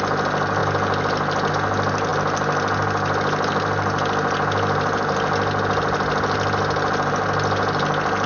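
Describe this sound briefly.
Steady low mechanical hum of an aquarium air pump, throbbing in a slow, even beat.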